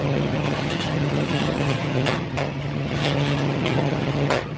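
Kitchen noise at a charcoal kebab grill: a steady rumbling hiss with a few sharp metallic clicks from the metal skewers being handled.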